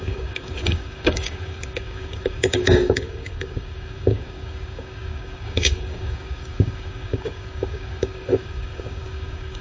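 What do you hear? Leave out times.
Irregular small metallic clicks and taps of a screwdriver tip working a piston lock ring into the bore of a 1985 Yamaha VMax brake master cylinder, pressing it to seat fully in its groove. There are about a dozen sharp ticks, a few in quick clusters.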